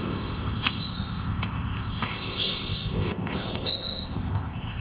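Small birds chirping several times, with a brief high steady note about four seconds in, over a faint low steady hum.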